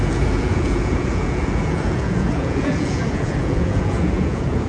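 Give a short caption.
Street ambience dominated by a steady low rumble of slow-moving cars driving past on a narrow paved street, with faint voices of passers-by.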